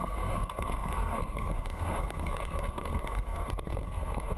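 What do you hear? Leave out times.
Steady rush and rumble of wind and road noise on a bike-mounted camera's microphone while cycling through city traffic, with a few sharp knocks.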